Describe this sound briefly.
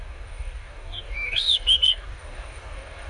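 Blue rock thrush singing.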